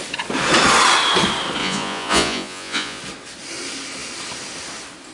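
Rustling with a few sharp knocks and clacks as a man settles into an office chair at a wooden desk; the sounds fade to silence near the end.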